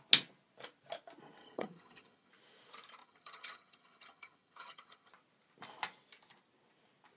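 Plastic model kit parts being handled on a cutting mat: scattered light clicks, taps and rustles of hard plastic, with one sharp click just after the start and another near the end.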